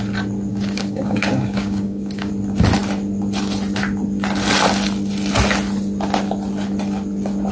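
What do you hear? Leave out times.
White packaging wrapper crinkling and rustling as it is handled, with a few sharp knocks of a small cardboard phone box. A steady low hum runs underneath.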